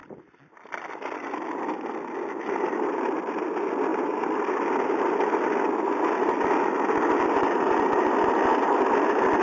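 Small hard wheels rolling over rough asphalt, a coarse rushing rumble that builds as the towed scooter picks up speed. Irregular low thumps of wind buffeting the microphone come in from about halfway.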